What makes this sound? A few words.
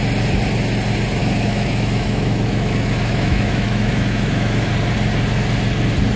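small engine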